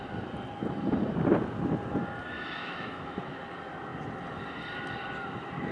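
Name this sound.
engine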